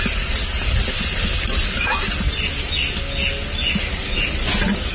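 Spiced masala paste sizzling in oil in a steel kadai while it is stir-fried down (koshano). A metal spatula scrapes and knocks against the pan a few times. The sizzle is strongest at first and dies down after about two seconds.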